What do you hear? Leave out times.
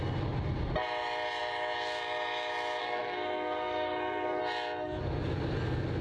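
Horn of an EMD SD40-2 diesel locomotive sounding the grade-crossing signal: two long blasts, one short, one long. Under it runs the low, steady rumble of the locomotive's turbocharged 16-cylinder diesel under load, pulling a loaded grain train as it approaches.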